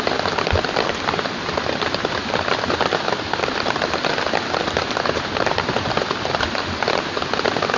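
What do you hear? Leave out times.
Steady rain falling on a tent fly and tarp: many separate drop hits over a continuous hiss.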